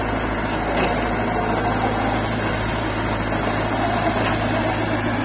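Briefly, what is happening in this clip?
Komatsu PC75 mini excavator's diesel engine running steadily at idle, a constant low hum with a few light knocks.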